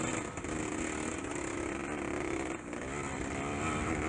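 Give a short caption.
Dirt bike engine heard from on board, revving up and easing off again and again under hard throttle, its pitch rising and falling with each burst.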